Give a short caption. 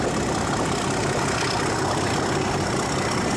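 Class 37 diesel locomotive's English Electric V12 engine working hard, heard close from beside the cab.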